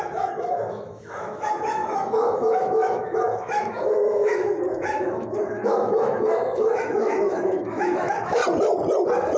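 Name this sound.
dogs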